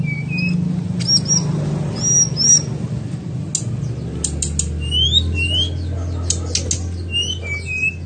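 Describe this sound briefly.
A caged brown-chested jungle flycatcher (sikatan rimba dada coklat, SRDC) calling over and over in short, quick upward chirps, mixed with sharp clicks.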